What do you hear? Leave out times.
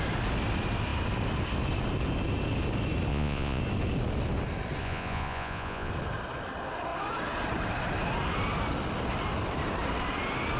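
Traxxas e-Revo electric RC monster truck driving: its motor and drivetrain give a high whine that rises in pitch each time it speeds up, happening several times, over a steady low rumble of wheels and wind.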